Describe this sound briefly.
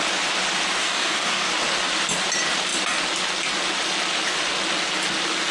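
Diced potatoes, carrots and ground meat frying in a large skillet, sizzling steadily.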